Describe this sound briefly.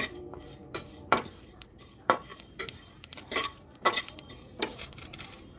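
A spoon stirring cumin seeds, garlic and green chillies roasting in a pan, knocking and scraping against the pan with irregular clinks, some ringing briefly.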